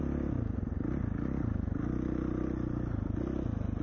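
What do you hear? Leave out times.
KTM 450 four-stroke single-cylinder dirt bike engine running under way.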